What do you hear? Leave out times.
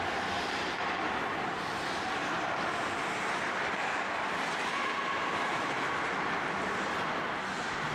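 Indoor ice rink ambience: a steady hiss of skates on the ice, with a few sharp clicks of sticks and puck.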